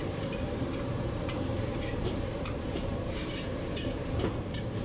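Noodles sizzling in a wok over a gas burner while a metal ladle scrapes and clacks against the wok in quick, irregular strokes, over a steady rushing noise. One sharper clack comes about four and a half seconds in.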